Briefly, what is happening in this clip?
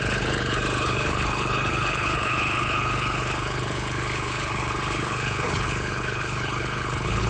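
Engine of an 8-horsepower Iseki walk-behind tiller running steadily while its bed-forming attachment works the soil.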